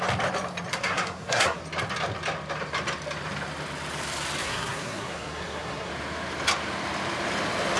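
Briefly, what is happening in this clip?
Hitachi Zaxis 200 excavator's diesel engine running under working load, with scattered clanks and knocks as the bucket digs through earth and debris.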